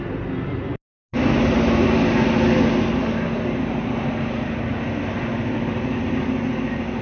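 Steady mechanical hum of workshop background noise with a low steady tone, broken by a short silent gap about a second in where the audio cuts.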